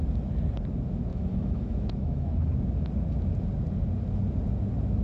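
Steady low rumble of a moving bus, heard from inside: engine and road noise, with a few faint clicks.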